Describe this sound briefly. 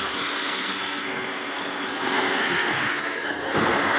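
Tadano ATF 160 mobile crane running, heard up close.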